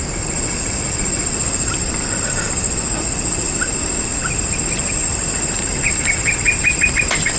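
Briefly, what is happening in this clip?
Night insects chirping: a continuous high-pitched cricket trill.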